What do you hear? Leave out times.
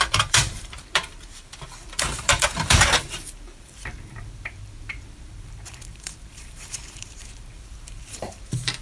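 Irregular metallic clicks, taps and scrapes of a screwdriver and gloved fingers working thin tinplate while prying parts off an old Joustra tin toy bus.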